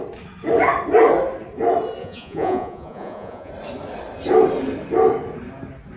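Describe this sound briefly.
A dog barking repeatedly in short, separate barks at uneven intervals.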